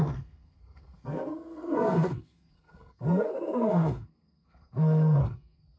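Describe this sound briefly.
Male lion roaring at close range, a full roaring bout. It opens with several long moaning roars that fall in pitch.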